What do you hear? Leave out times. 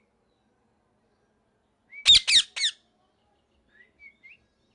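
Indian ringneck parakeet calling.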